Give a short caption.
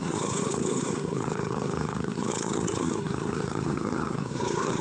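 Domestic tabby cat purring.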